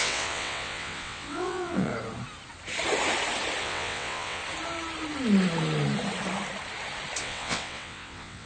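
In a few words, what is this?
surf and cat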